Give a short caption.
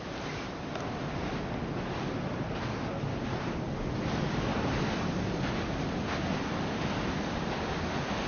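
Ocean surf breaking and washing over rocks, heard from inside a rock tunnel, with wind on the microphone.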